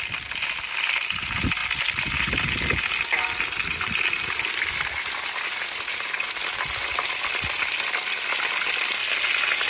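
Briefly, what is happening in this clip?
A whole coiled pike conger deep-frying in hot oil in a steel wok.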